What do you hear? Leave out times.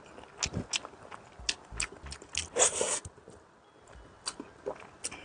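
Close-up eating sounds: a person chewing and slurping black-bean-sauce instant noodles.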